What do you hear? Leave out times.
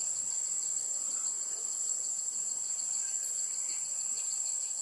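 Steady high-pitched drone of insects.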